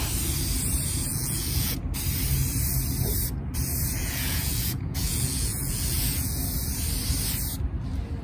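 Krylon Crystal Clear acrylic coating aerosol spraying a last coat of sealer onto printed waterslide decal sheets: a steady hiss in four long passes with three brief breaks between them, stopping about seven and a half seconds in.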